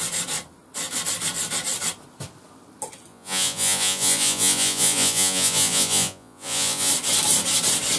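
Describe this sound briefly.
Puukko knife blade with a scandi grind being stroked quickly back and forth on a strip of worn 120-grit abrasive grinder belt: a rasping scrape of rapid strokes in about five runs broken by short pauses.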